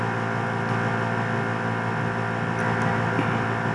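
Steady electrical mains hum with a buzz of stacked overtones, unchanging throughout.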